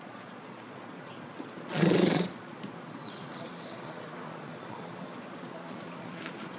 Horse, Santorini, Grecja - (57) BI Horse - close encounter
Binaural recording of a horse, that was so daredevil, he eventually defeated phonographer and I had to move few steps back.
ZoomH2n, Roland CS-10EM
18 November 2016, 11:05